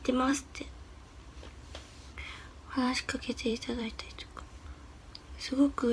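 A young woman's voice speaking softly in two short phrases, with a pause of a couple of seconds between them, over a faint steady low hum.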